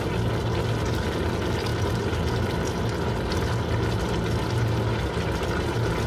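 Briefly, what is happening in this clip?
Creamy pasta sauce simmering in a frying pan, with a steady low hum underneath and a wooden spoon now and then stirring and scraping the pan.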